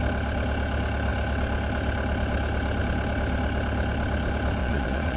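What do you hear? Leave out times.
A vehicle engine running steadily, with a deep, even hum.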